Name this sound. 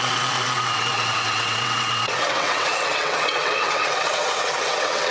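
blender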